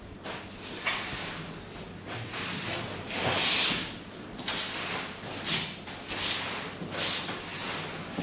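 Long-handled broom sweeping a hard floor in short strokes, about one a second, each a soft brushing hiss; one stroke a little before the middle is the loudest.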